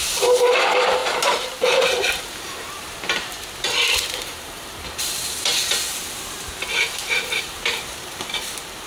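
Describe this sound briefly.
Pieces of ground chana dal paste frying in mustard oil in a pan, with a steady sizzle.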